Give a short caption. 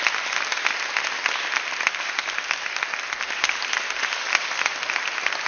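The last chord of a harp ensemble rings out and dies away.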